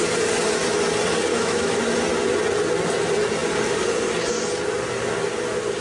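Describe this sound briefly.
Ruwac FRV200 air-powered explosion-proof industrial vacuum running on compressed air and sucking up coal dust through a floor tool.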